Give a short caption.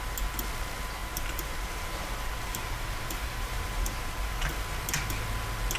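Scattered, irregular clicks of a computer mouse and keyboard over a faint steady hum.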